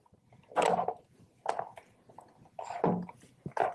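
About four short handling noises, little knocks and rustles of a cable and its connectors being picked up and sorted.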